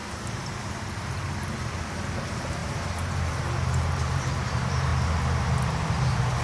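Water from a small paludarium waterfall trickling over rocks into a shallow pool, as a steady splashing hiss with faint scattered drips. A steady low hum runs underneath and grows louder about halfway through.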